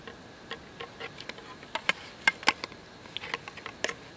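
Campfire crackling and popping: irregular sharp snaps, a few louder ones about two seconds in.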